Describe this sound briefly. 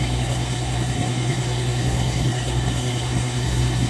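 DCM3 diamond-cut wheel lathe taking a coarse 0.1 mm cut across the face of an alloy wheel: a steady spindle hum under an even, consistent cutting sound. The evenness shows that the tool is in full contact across the whole face of the wheel.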